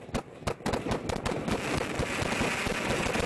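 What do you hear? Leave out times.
Aerial fireworks launched at close range.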